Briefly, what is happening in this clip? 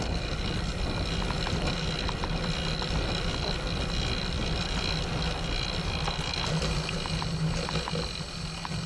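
Steady wind and road noise from a moving road bicycle, heard through a handlebar-mounted camera's microphone.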